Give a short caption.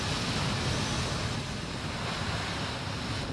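Storm waves breaking and churning over rock ledges, continuous heavy surf, with strong wind buffeting the microphone.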